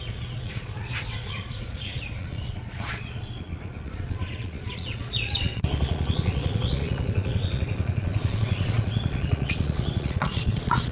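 Small birds chirping, with a low steady rumble that grows louder about five seconds in and a few sharp knocks near the end.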